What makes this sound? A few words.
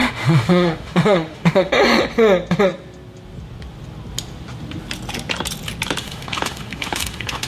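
laughter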